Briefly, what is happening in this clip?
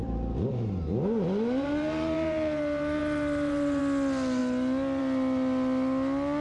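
Drag-racing motorcycle engine running steadily.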